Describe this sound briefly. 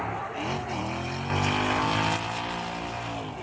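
Drift cars' engines revving hard, the pitch climbing and dropping again and again as the throttle is worked, over tyres squealing and screeching under sustained wheelspin.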